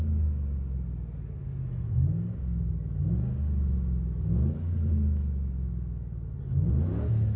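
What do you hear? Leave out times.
Old V8 engine idling steadily.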